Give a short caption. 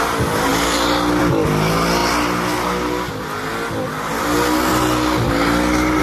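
Car doing a burnout.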